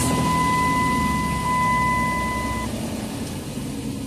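A 2006 Dodge Grand Caravan's V6 engine starting by remote start, heard from inside the cabin: a brief crank right at the start, then the engine catches and runs, growing gradually quieter. A steady high-pitched tone sounds alongside and stops about three seconds in.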